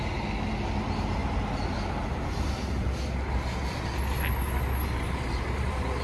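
Diesel engine of an Emtram intercity coach running as it moves slowly across the bus station yard: a steady low rumble, a little heavier from about halfway through.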